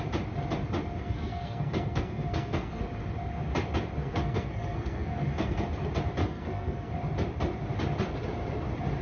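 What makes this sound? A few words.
train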